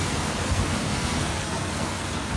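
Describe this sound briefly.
Hurricane-force wind and driving rain: a loud, steady rush of noise that swells and eases with the gusts.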